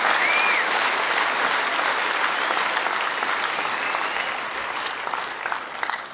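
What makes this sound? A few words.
audience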